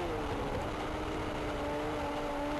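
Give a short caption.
Micro sprint cars racing, their motorcycle-based engines running at high revs.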